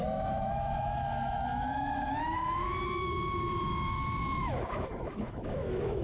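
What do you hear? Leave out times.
FPV quadcopter's brushless motors and propellers whining with throttle. The pitch dips, climbs and holds.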